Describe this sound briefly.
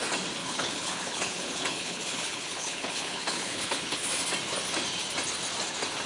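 Steel wheels of a freight train's covered hopper cars rolling past close by: a steady, loud rolling rumble with repeated clickety-clack as the wheels pass over rail joints.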